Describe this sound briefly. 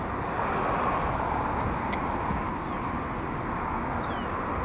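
Steady noise of road traffic.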